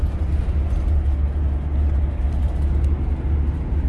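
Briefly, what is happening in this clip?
Steady low rumble of engine and road noise inside the cab of a Chevy-chassis Coachmen Freelander Class C motorhome under way.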